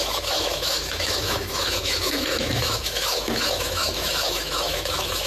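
A spoon stirring and scraping in a pan, with many small clinks and scrapes.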